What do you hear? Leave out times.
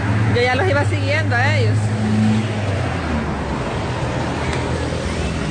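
Road traffic.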